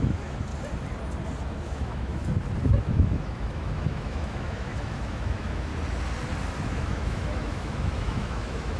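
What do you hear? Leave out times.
Waterfront city ambience: a steady wash of wind and water noise with a low rumble, and wind buffeting the microphone.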